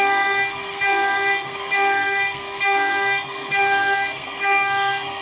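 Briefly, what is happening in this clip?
CNC router spindle spinning a 6 mm two-flute wood end mill at 24,000 rpm, cutting a pocket in beech: a steady high whine with overtones over the noise of the cut.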